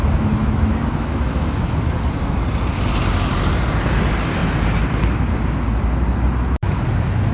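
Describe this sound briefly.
Road traffic at a busy junction.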